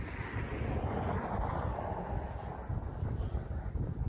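Wind blowing across the microphone, rumbling low, with a gust that swells about a second in and eases off again.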